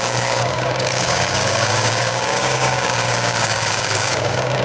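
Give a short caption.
Engines of several small demolition-derby pickup trucks running and revving in the mud pit, their pitch rising and falling again and again.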